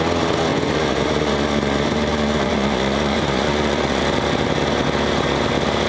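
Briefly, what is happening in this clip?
1970 Ski-Doo Olympic 399cc two-stroke twin snowmobile engine cold-started by its pull rope: a string of short bursts, one per pull.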